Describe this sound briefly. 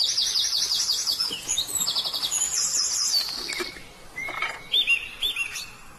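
Wild birds chirping and singing.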